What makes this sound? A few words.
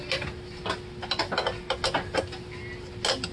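throttle linkage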